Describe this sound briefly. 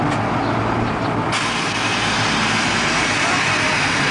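A motor vehicle engine running steadily.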